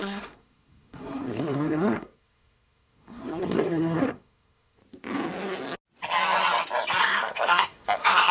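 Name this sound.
bag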